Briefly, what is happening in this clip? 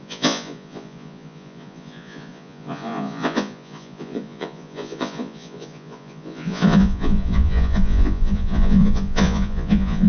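Plastic parts of a Larc M19-A BB machine gun's housing clicking, knocking and scraping as the plastic outer barrel covering is worked loose and pulled off.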